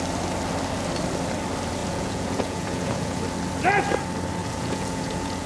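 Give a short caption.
Portable fire pump engine running steadily under the hiss of water jets from the hose nozzles.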